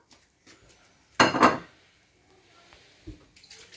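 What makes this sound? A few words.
knife chopping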